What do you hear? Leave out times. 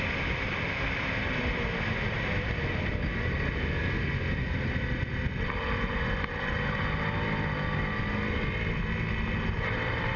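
Onboard sound of a twin-cylinder race motorcycle at speed. The engine revs climb and drop again and again through gear changes and corners, under steady wind rush over the camera.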